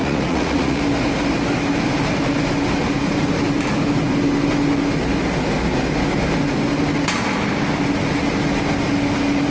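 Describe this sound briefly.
Loud, steady machinery din of a dual-fuel diesel-electric LNG carrier's engine room.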